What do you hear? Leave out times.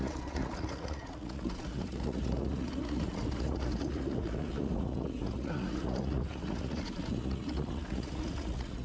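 Mountain bike rolling over a rough, rocky trail: tyre noise and bike rattle with many small knocks, and wind buffeting the microphone.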